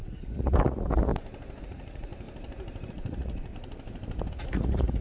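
Strong wind buffeting the microphone: a low, noisy rumble that swells in gusts about a second in and again near the end.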